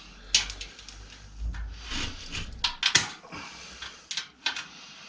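Irregular metal clicks, scrapes and short rattles as a rusty spoked bicycle wheel is handled and turned, with a sharp knock near the end as the loudest sound.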